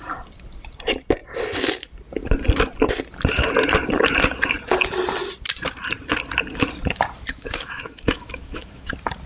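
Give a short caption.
Close-miked eating of a chilled peach dessert filled with whipped cream and Nutella: biting into firm peach flesh and chewing, with crisp crunches and wet mouth sounds that come in bouts throughout.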